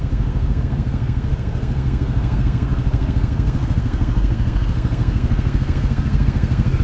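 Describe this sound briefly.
Busy city street traffic: cars and a scooter idling and moving slowly in the lanes, a steady low engine rumble.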